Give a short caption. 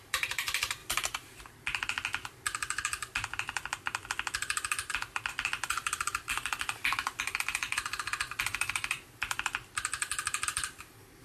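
Fast typing on Keychron Q11 mechanical keyboards.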